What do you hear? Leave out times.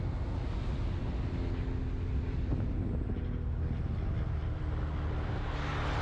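A car driving along the road: steady engine hum and road rumble under wind buffeting the microphone.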